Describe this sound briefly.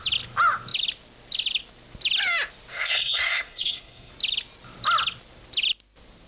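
Birds calling.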